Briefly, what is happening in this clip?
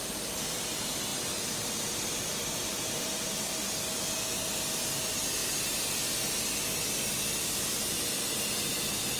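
Steady machine noise: an even hiss with a faint steady hum, and no press strokes or impacts.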